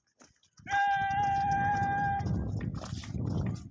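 A long, drawn-out shouted drill command held on one high, steady note for about a second and a half, starting about a second in, over a loud low rumble that continues to the end.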